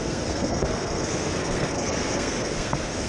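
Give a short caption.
Ocean surf washing onto a sandy beach: a steady rushing hiss, with a few faint knocks.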